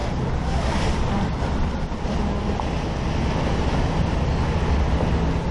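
Motor yacht passing under power: its engines running with a steady low hum, under the rush of its wake and wind buffeting the microphone.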